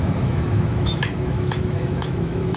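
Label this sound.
hammer blows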